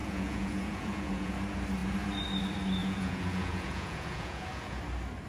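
Engine of a horse-pulling dynamometer truck running steadily as a team of draft horses drags it: a low rumble with a steady hum that fades about three and a half seconds in. A brief high tone sounds about two and a half seconds in.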